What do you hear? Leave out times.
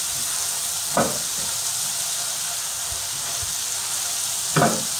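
Silicone spatula knocking and scraping in a nonstick frying pan as ground spices and green chillies are stirred into oil.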